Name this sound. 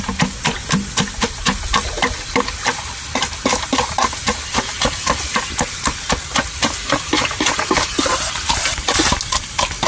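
metal basin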